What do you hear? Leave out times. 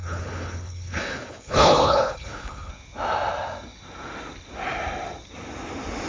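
A man's heavy, ragged breathing.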